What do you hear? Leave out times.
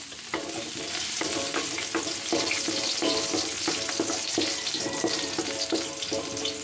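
Chopped garlic sizzling in hot oil in a wok as it is sautéed, with a spatula scraping and knocking against the metal pan while it is stirred. The wok rings briefly after the harder knocks.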